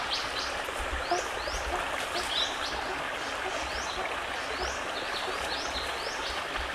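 Forest ambience: birds calling over a steady rushing hiss like a distant stream. One bird gives short, high rising chirps about twice a second, and soft low hooting notes come now and then.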